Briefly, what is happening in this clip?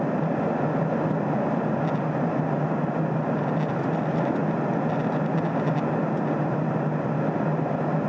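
Steady in-flight cabin noise of a jet airliner, heard from inside the cabin: a constant drone of engines and airflow with a steady low hum.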